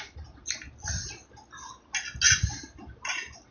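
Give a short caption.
Close-up eating sounds: chewing and slurping dry instant noodles, with light clicks and scrapes of a metal fork on a china plate.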